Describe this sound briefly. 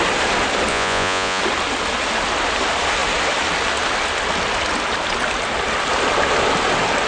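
Steady rain falling, a continuous even hiss with scattered faint drop ticks.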